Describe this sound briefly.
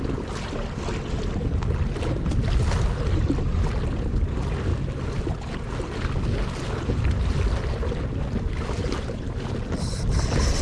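Wind buffeting the microphone and water washing along the hull of a fishing kayak under way.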